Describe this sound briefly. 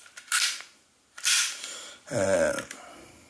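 Sharp plastic-and-metal clicks and knocks from an airsoft gas blowback pistol and its weapon light being handled and set down on a table.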